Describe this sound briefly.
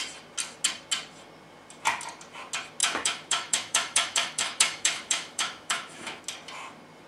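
Small keys on a ring clinking against a metal cam lock and the glass door of a tank as an African pygmy dormouse climbs on them.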